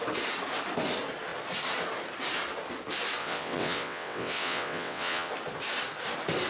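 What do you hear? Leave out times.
Squat thrusts done with a 60-pound backpack on a rubber gym floor.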